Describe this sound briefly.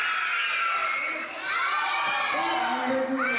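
A room full of children shouting out all at once, many high voices overlapping as they call out answers.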